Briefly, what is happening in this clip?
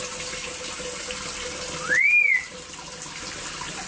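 Water spraying steadily over a wet pet bird and its cage floor.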